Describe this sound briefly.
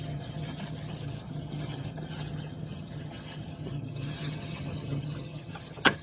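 Inside a car moving slowly on a dirt track.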